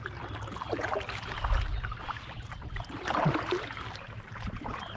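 Kayak paddle strokes: the blade dipping into lake water with soft, irregular splashes and drips.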